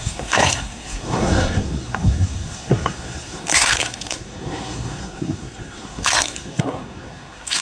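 Water splashing in four short bursts, with quieter handling clicks between them.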